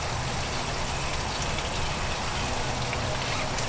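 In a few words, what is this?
insect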